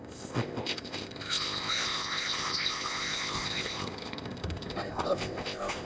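Fishing reel being cranked to bring the line in: a steady whir with a thin high tone through it, then rapid clicking near the end.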